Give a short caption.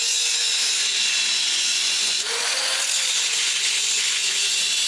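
Angle grinder with a cutting disc cutting through the metal shell of an inverter air-conditioner compressor, a steady motor whine over a hiss of grinding.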